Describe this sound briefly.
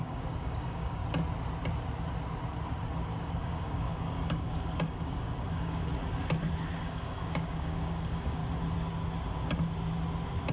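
Inside a city bus at motorway speed: a steady engine and drivetrain drone with constant road and tyre noise, and scattered sharp clicks and rattles from the cabin.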